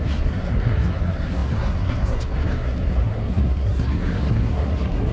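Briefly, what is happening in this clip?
Steady wind buffeting on the microphone of a camera carried on a mountain bike while riding, with scattered clicks and rattles from the bike running over the ground.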